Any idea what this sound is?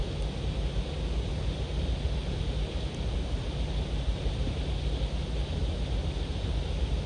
Soundscapes > Indoors
UPF Library
I recorded these samples inside the Pompeu Fabra University Library on the Ciutadella campus in Barcelona during a late afternoon study period. The space is naturally quiet, with soft HVAC hum.
library, indoors, quietbarcelona